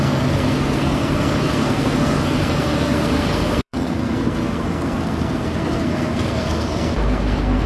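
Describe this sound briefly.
MSRTC state-transport bus driving, its diesel engine running steadily with road and body rattle noise, heard from inside the cab beside the engine cowling.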